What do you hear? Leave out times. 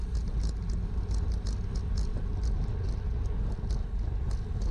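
Wind rushing over a bicycle-mounted GoPro's microphone at racing speed: a loud, steady low rumble, with frequent sharp ticks on top.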